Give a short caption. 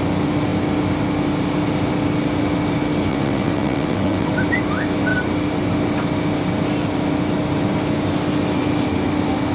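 MTR Kwun Tong line M-Train electric multiple unit running, a steady rumble with a low steady hum.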